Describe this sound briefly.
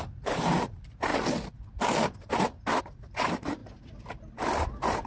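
A notched steel trowel scraping through a bed of wet cement mortar on a concrete slab, combing ridges in short sweeping strokes.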